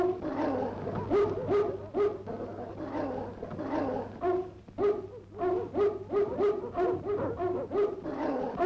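A German shepherd barking aggressively at an agitator with a padded bite sleeve: short sharp barks about two a second, with a brief lull near the middle.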